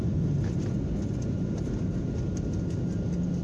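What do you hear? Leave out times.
Airliner's jet engines heard from inside the passenger cabin as the plane taxis.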